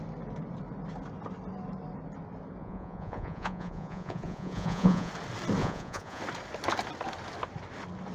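Rummaging through trash inside a dumpster: plastic bags and packaging rustling, with scattered knocks and clicks as items are moved, mostly in the second half, over a steady low hum.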